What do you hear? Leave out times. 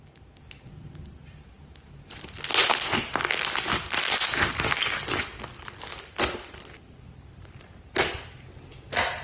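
Orange slime full of small foam beads being squeezed and kneaded by hand, crackling and clicking.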